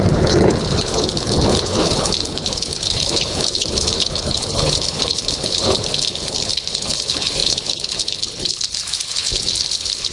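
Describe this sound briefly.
Heavy rain falling steadily.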